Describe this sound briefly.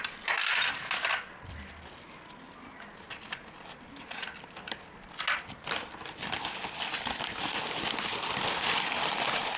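Plastic bag crinkling as broken pieces of clay are shaken out of it, clinking and rattling onto a steel plate.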